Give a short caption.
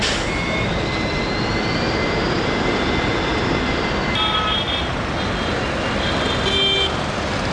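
Street traffic noise, steady throughout, with vehicle horns sounding several times.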